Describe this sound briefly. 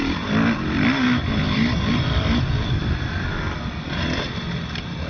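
2005 Yamaha YZ450F's single-cylinder four-stroke engine ridden hard on a motocross track, revving up and down as the throttle opens and closes.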